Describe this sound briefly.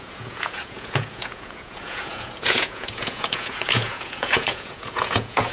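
A handful of paper sticker sheets being shuffled and fanned through by hand.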